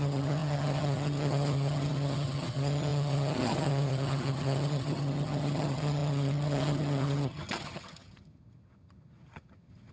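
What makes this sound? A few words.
quadcopter drone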